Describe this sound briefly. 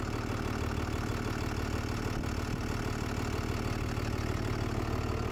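The 6.7-litre Cummins ISB diesel engine of a 2018 International 4300 box truck idling steadily.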